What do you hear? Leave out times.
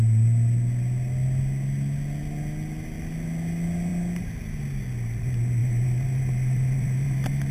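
Car engine heard from inside the cabin, accelerating through the gears.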